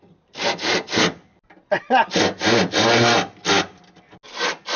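Cordless power driver run in about ten short rasping bursts, driving the mounting bolts into an aluminium battery mount; one burst about two seconds in starts with a brief rising whine as the motor spins up.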